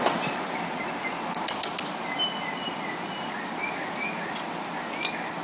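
Kitten eating dry kibble off the floor: a few sharp crunching clicks, four in quick succession about one and a half seconds in. Faint high chirps follow.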